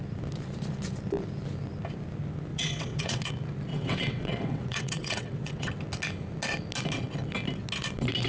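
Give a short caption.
Scattered metallic clinks and clicks of hand work on a cylinder mower's rear roller: loose steel parts, nuts and bolts being handled and adjusted.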